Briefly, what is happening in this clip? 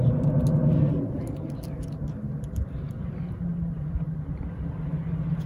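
Low steady rumble and hum of the steam lake freighter Alpena passing close.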